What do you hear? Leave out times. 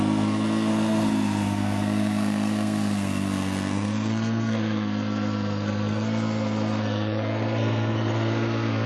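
Tigercat 635D grapple skidder's diesel engine running hard under load while dragging a grapple full of trees.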